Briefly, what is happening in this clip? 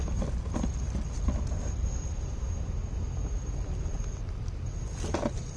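A 1/10-scale RC rock crawler creeping over boulders, its tyres and chassis giving scattered clicks and knocks on the stone.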